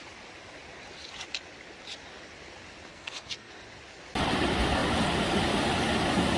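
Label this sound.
creek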